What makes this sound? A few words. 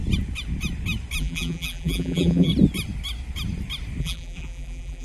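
bird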